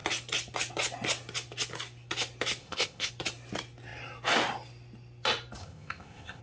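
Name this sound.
sandpaper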